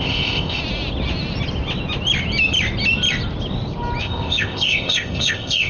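Several birds chirping and calling: a warbling trill at first, then a run of quick, sharp chirps that slide down in pitch from about one and a half seconds in, over a low steady rumble.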